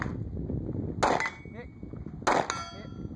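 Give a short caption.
Gunshots from a firearm being fired through a multigun stage.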